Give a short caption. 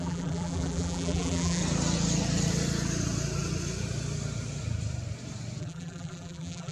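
Road traffic.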